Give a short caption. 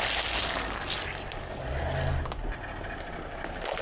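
A car tyre rolling slowly over a string of objects (plastic cups and bowls of liquid, a plastic toy, jelly) and crushing them, in several separate bouts of cracking and crunching, with the car's engine humming low underneath.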